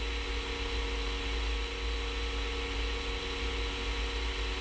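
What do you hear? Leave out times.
Rans S-14 light aircraft's engine and propeller droning steadily in cruise flight, with a heavy low rumble of wind on the outside-mounted microphone.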